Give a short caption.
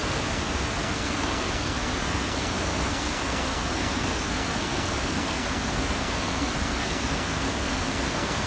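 Waterfall plunging through a narrow rock gorge.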